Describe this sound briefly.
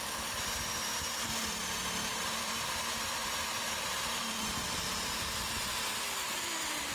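Electric drill spinning the worm shaft of a home-made worm gear and worm wheel set, the motor whining steadily over the meshing gears.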